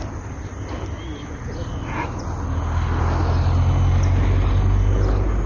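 Steady high-pitched insect chorus, crickets or similar, with a few brief bird chirps over it. A low rumble builds from about halfway through.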